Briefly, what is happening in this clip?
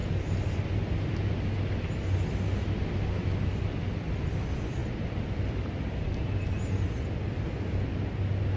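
Steady rushing wind noise on the microphone of a slowly rolling electric bike on a packed-dirt trail, with some rustling.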